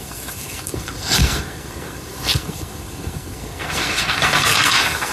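Handling noise: two soft knocks, then a second or so of rustling from paper being shuffled and the camera being moved.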